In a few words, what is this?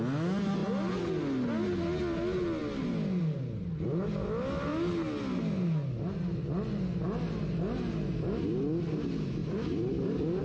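motorcycle engine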